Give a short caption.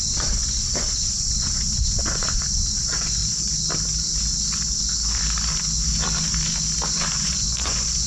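A steady, high-pitched chorus of insects.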